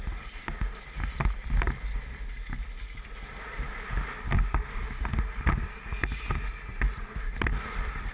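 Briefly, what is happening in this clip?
BMX bike ridden at speed down a track: wind buffets the rider-mounted camera's microphone over tyre roar on the track surface, with frequent clicks and knocks from the bike over the bumps.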